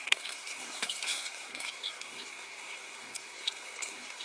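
Baby chicks peeping: short, high cheeps scattered through, with a few sharp clicks in the first moment.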